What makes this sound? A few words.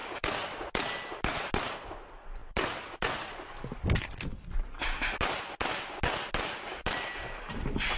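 pistol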